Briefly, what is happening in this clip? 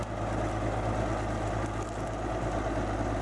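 Caterpillar D8 crawler bulldozer's diesel engine running steadily as the dozer pushes into trees and brush, a dense low drone.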